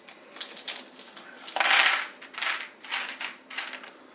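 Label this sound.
plastic bag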